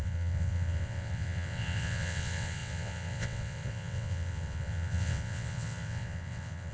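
Steady low motor rumble with a fine, even pulse, like an engine running, swelling and easing slightly in loudness. A single faint click comes about three and a half seconds in.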